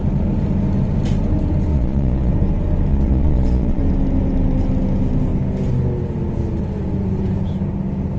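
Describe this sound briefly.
Inside a MAZ-103T trolleybus under way: a steady low hum and road rumble.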